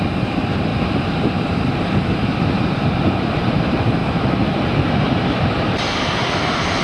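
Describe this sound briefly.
Airliner engines running on the airfield: a steady rumble and rush of engine noise with a faint steady high whine.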